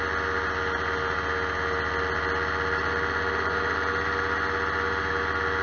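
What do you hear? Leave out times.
Powered paraglider's engine and propeller running continuously in flight.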